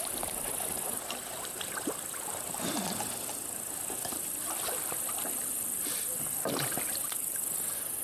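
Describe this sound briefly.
Water sloshing softly around a man wading in a pond.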